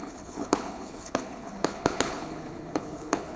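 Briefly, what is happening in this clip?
Chalk writing on a chalkboard: a string of irregular sharp taps as the chalk strikes the board, with light scratching between them.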